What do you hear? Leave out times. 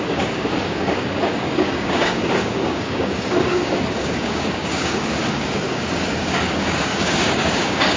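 Freight train cars (gondolas, boxcars and covered hoppers) rolling past: a steady rumble of steel wheels on rail, with the clickety-clack of wheels over rail joints.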